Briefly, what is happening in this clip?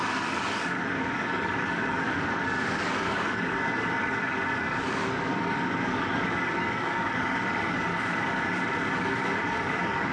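Polishing machine running with its cloth buffing wheel spinning: a steady motor hum with a constant whine and hiss.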